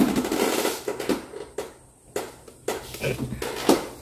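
Rustling and handling noises, then several light knocks and clicks spaced a little apart.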